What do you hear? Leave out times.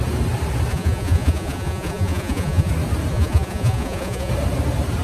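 Steady rushing noise of water pouring off a water slide's run-out into an indoor pool, heavy in the low end and unbroken throughout, with faint distant voices in the hall.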